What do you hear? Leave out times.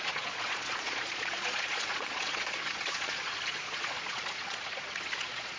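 A large shoal of carp in a feeding frenzy, thrashing and splashing at the pond surface as they compete for thrown food pellets: a continuous mass of splashing with many small sharp splashes.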